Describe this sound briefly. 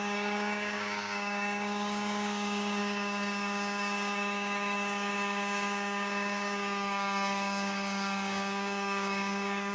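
Porter-Cable 380 quarter-sheet palm orbital finish sander running steadily, its sandpaper pad rubbing over a weathered wooden deck rail. The motor gives a constant buzzing hum under the gritty sanding noise.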